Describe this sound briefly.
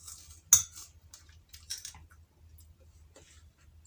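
Close-up eating sounds from biting and sucking a ripe mango seed: a few separate wet clicks and smacks with short hissy slurps.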